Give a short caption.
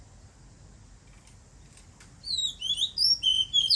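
Oriental magpie-robin singing.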